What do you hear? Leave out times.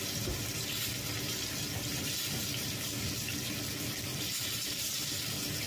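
Wild boar meat frying in margarine in a cast-iron skillet: a steady sizzle.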